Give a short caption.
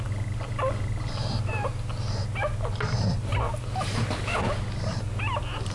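Litter of newborn puppies squeaking and whimpering while nursing: many short, high-pitched cries, often overlapping, over a steady low hum.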